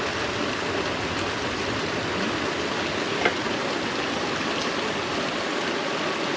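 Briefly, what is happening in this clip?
Steady summer rain falling, an even hiss.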